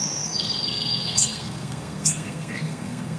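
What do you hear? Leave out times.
Birds chirping.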